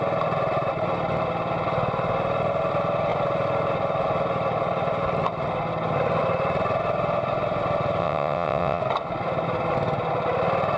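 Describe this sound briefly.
A quarter midget's small single-cylinder Honda four-stroke engine running hard at racing speed, heard onboard; its pitch wavers gently up and down as the car goes around the oval.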